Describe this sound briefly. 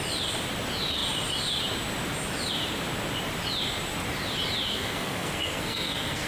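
Forest background.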